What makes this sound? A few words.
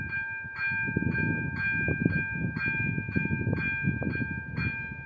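level crossing bell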